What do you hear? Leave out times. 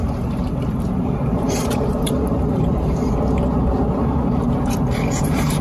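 A steady low vehicle rumble that swells and eases off over the stretch, with faint chewing and small clicks of wooden chopsticks against a takeout container of noodles.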